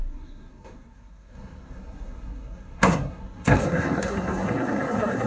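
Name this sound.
meat grinder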